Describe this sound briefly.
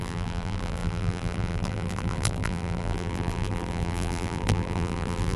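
Mercedes-Benz R350 4Matic heard from inside the cabin: a steady low rumble from the running car.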